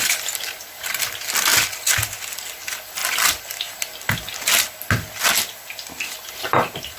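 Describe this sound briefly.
Baking paper crinkling and rustling in short, irregular rustles as a plate is pressed down on it to flatten a raw chicken mince kebab patty.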